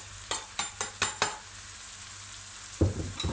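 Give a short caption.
Chopped tomatoes, peppers, zucchini and onions sizzling in oil in a large nonstick frying pan.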